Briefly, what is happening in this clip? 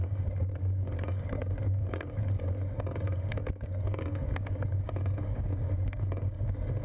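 Steady low rumble of a bicycle riding on a concrete path, picked up by a seat-post-mounted GoPro Hero 2: road vibration and wind on the camera, unbroken throughout.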